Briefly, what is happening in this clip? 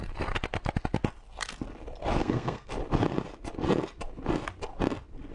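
Close-miked biting and chewing of frost-covered ice: dense, crisp crunching and crackling.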